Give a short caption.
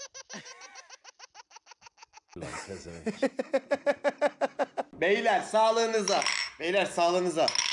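A man laughing in rapid, even pulses, in several short stretches.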